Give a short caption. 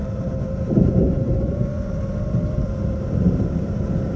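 FPV racing quadcopter's brushless motors and propellers whining steadily with wind rush, as picked up by the onboard camera.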